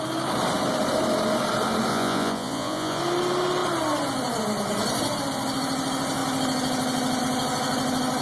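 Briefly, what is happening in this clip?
Hydraulic power unit of an M-B broom running steadily.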